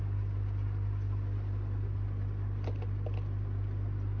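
Steady low mechanical hum with a few light metal clicks about three seconds in, from steel sockets being handled while the right size is found for the valve nuts.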